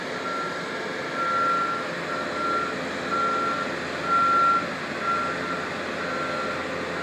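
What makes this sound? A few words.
backup alarm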